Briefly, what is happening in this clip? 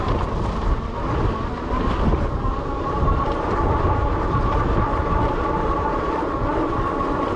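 Dirwin Pioneer e-bike's 750 W electric motor whining under load while climbing a steep dirt trail, over a low rumble of its fat tyres on the dirt.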